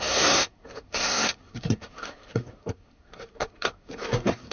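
Cordless drill-driver running in two short bursts, backing screws out of a welder's plastic housing. After that come scattered clicks and knocks as the plastic housing is handled and pulled apart.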